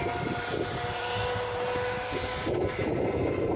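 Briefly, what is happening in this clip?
Engines of a twin-drive 84-inch Apache radio-controlled offshore powerboat running at speed across the water, a steady high engine note that wavers slightly in pitch.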